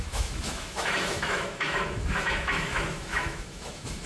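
Gasoline glugging out of a plastic gas can as it is poured into a race car's homemade fuel tank, in a quick run of gulps about three a second.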